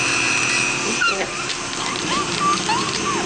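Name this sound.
nail grinder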